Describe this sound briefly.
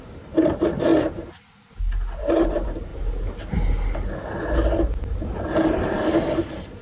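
Compass lead scratching on drawing paper as it draws a circle, in several short, faint strokes.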